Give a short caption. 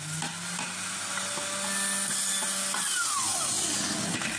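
Philips centrifugal juicer's electric motor running as carrot pieces are pushed through it.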